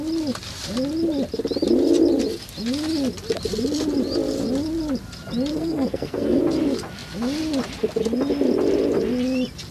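Dove cooing: a steady run of low, rounded coos, each rising and falling in pitch, repeated about once a second. A faint, rapid, high ticking runs behind the coos.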